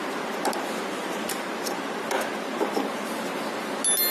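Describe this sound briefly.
A few scattered light clicks and taps over a steady room hiss.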